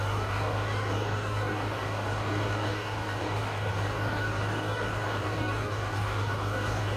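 International 856 tractor's engine running steadily as the tractor drives along, a constant low drone that cuts off abruptly just before the end.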